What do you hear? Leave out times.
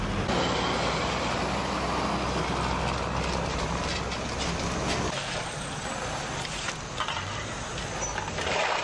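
Road traffic with vehicle engines running and passing, and aluminium beer cans clinking and scraping on asphalt as a straw broom sweeps them.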